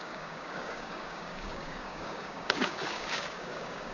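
Creek water running steadily, with a few short splashes between about two and a half and three and a half seconds in as a small rainbow trout is let go from the landing net into the water.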